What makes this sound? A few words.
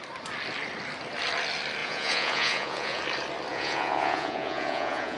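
airplane engine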